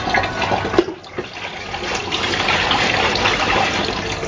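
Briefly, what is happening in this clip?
Water scooped with a plastic dipper and poured out over dishes, splashing.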